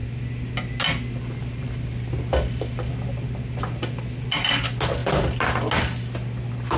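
Cardboard phone boxes and paper inserts being handled: short rustles, taps and light knocks as boxes and lids are set down on a glass-topped table, a few scattered at first, then a quick run of them about four to six seconds in, over a steady low hum.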